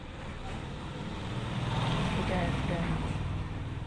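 A road vehicle passing by, its engine noise swelling to a peak about two seconds in and then fading, with faint voices under it.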